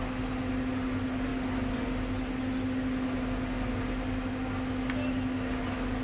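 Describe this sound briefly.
Maize silage harvester running steadily while cutting standing maize, heard from the operator's seat: a steady machine drone with a strong constant hum.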